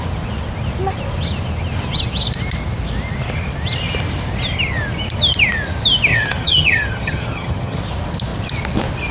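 A dog-training clicker pressed three times, each press a sharp double click, while a bird repeats falling whistled notes over a steady low outdoor background noise.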